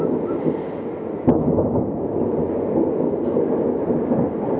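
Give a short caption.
Aerial fireworks display: many shell bursts going off over each other and merging into a continuous rumble.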